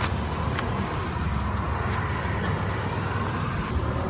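Steady low rumble of a motor vehicle running close by, with outdoor street noise.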